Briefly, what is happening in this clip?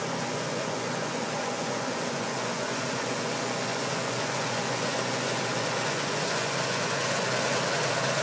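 Laverda combine harvester running steadily while cutting and threshing barley, engine and threshing machinery together with a constant low hum, growing gradually louder as it comes closer.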